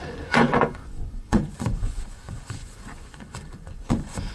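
Tableware at a meal: a sharp knock of a plate set down on the table about two-thirds of half a second in, then a few lighter clinks of knives and forks against plates.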